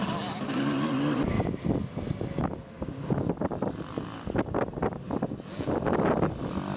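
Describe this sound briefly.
Motocross dirt bike engines running on a track, revving up and dropping back repeatedly as the bikes accelerate and pass, with more than one bike heard at times.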